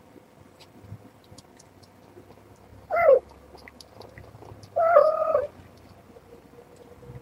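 Adult mother cat meowing twice, calling to her kittens: a short call falling in pitch, then a longer, steadier one about two seconds later. Faint small ticks in between.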